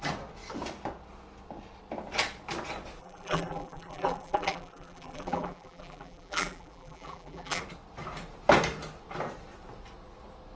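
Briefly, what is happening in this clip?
Hand snips cutting a pressed sheet of thin metal.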